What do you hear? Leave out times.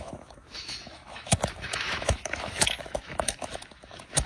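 Glock pistol firing a string of shots in an echoing indoor range.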